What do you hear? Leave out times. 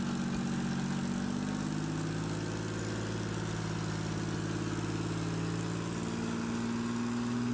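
Clark Michigan wheel loader's diesel engine running steadily at low revs, its pitch stepping up and down a little a few times as the revs change.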